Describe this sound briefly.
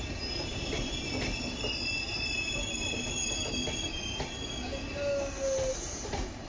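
Passenger train running on the rails, its wheels clicking steadily over the rail joints.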